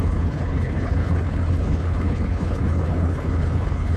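Steady low background hum with an even hiss and no distinct events.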